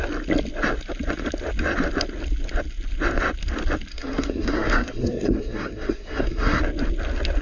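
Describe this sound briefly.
Underwater sound picked up by a camera held below the surface: a steady, muffled rumble of water moving against the housing, with many sharp clicks and knocks as the gear is handled.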